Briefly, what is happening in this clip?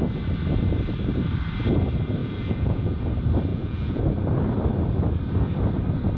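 John Deere tractor pulling a trailed mower, engine and mower running steadily with a faint high whine, under heavy wind buffeting on the microphone.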